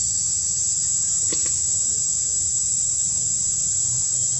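Steady high-pitched drone of an insect chorus, unchanging throughout, over a faint low rumble. A brief soft tick about one and a half seconds in.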